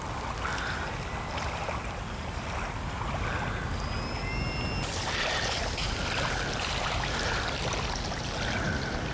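Small waves washing up a sandy shoreline in a steady low wash of water, growing a little louder about halfway through.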